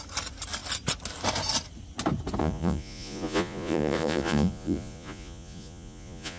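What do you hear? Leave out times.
Small metal items clinking and rattling as they are handled, with light knocks, in irregular bursts.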